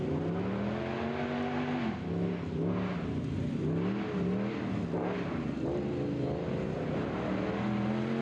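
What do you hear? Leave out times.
Autocross race cars' engines revving hard on a dirt track, the pitch climbing and dropping again and again with throttle lifts and gear changes.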